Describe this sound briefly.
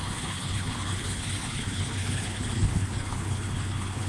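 Outdoor road ambience.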